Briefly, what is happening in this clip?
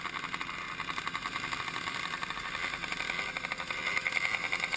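Small engine of a motorized tandem bicycle running with a fast, steady buzz.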